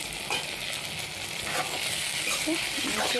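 Chopped tomatoes and onions sizzling in oil in a pan over a high flame. A spatula scrapes and knocks against the pan a few times while stirring.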